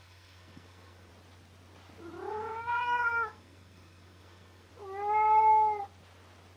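Domestic cat meowing twice: two drawn-out cries of about a second each, a couple of seconds apart, the first rising in pitch at its start.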